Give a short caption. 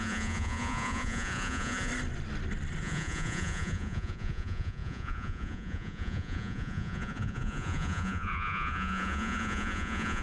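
BMW 325TDS's M51 turbo-diesel straight-six revving up and falling back again and again through drifts. Between the revs come long stretches of tyre squeal as the car slides.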